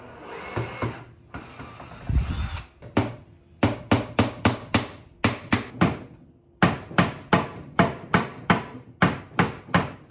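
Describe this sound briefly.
Hammer blows on a glued-on wooden nightstand foot to knock it off.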